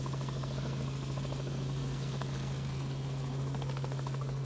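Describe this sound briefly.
Light helicopter in flight, heard from inside the cabin: the engine and rotor make a loud, steady drone with a constant low hum.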